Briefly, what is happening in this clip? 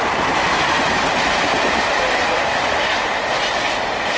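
An Indian express train passing at speed.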